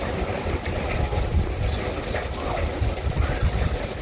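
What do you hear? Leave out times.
Water running steadily from an outdoor standpipe tap and splashing onto the wet ground, over an unsteady low rumble.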